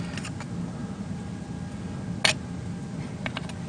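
A few light clicks and taps of a hand moving among the branches of a terrarium, the sharpest about two and a half seconds in, over a steady low hum.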